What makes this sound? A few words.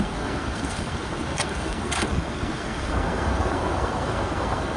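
sweet potatoes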